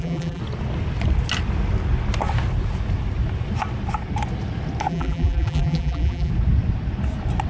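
Wind buffeting the microphone as a steady low rumble, with scattered sharp clicks and short high chirps.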